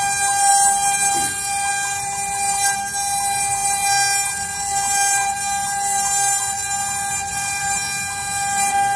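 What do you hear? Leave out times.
CNC wood router's spindle running with a steady high whine, with a hiss from the bit cutting wood above it.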